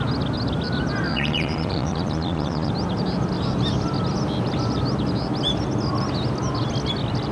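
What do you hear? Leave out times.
Dawn bird chorus: many birds chirping in quick high notes throughout, with repeated lower swooping calls, over a faint steady low hum.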